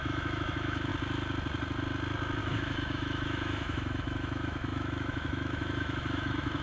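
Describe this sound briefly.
Honda TRX450 quad's single-cylinder four-stroke engine running steadily at low revs, heard from the rider's seat.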